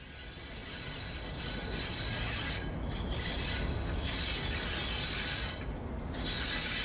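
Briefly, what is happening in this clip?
A train running on the rails with a steady rumble, broken by three bursts of high-pitched wheel squeal.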